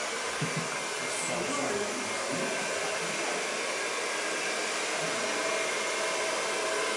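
Hand-held electric hair dryer running steadily: an even rush of blown air with a faint steady motor tone.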